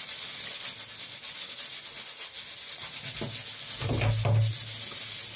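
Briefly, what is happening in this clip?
Hands washing pumpkin pieces in a stainless steel kitchen sink, with water splashing and dripping and a steady hiss.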